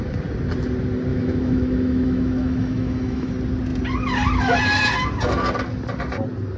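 Steady low rumble of nearby road traffic with a droning hum, and a brief wavering high-pitched call about four seconds in.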